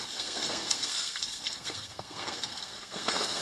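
Footsteps scuffing and crunching on loose rock rubble and gravel, with clothing rustle, getting louder near the end.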